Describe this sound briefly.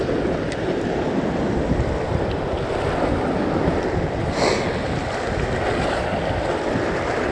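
Ocean surf washing and breaking against a rock ledge, a steady rushing noise, with wind buffeting the microphone. A few short sharp clicks stand out now and then.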